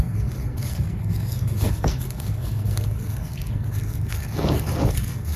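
Footsteps crunching and rustling through the forest floor, many small crackles, over a steady low hum.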